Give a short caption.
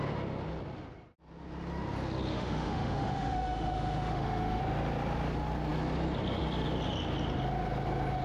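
Go-kart engine heard onboard at speed, its revs rising and falling as the kart accelerates and slows through the corners.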